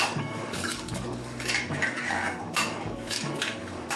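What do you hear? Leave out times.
A spoon clinking and scraping against a small bowl and a plastic mixing bowl as eggs are spooned into the batter bowl: about half a dozen sharp clinks spread through.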